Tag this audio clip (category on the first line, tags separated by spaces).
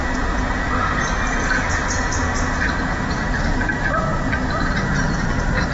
Soundscapes > Nature
weather-data raspberry-pi natural-soundscape sound-installation phenological-recording nature data-to-sound modified-soundscape field-recording Dendrophone soundscape artistic-intervention alice-holt-forest